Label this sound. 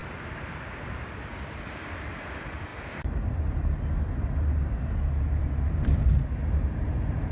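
car traffic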